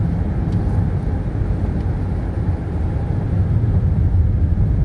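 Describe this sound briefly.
Steady low rumble of tyres and engine heard from inside a moving car's cabin.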